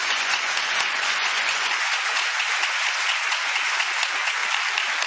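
Audience applauding, a dense and steady patter of many hands clapping.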